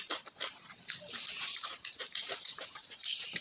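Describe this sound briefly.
A person chewing close to the microphone: a rapid run of wet mouth clicks and smacks, with crisp crunches from a bite of raw cucumber.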